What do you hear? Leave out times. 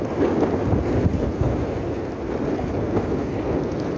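Strong gusty storm wind buffeting the microphone.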